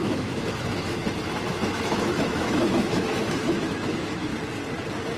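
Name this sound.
train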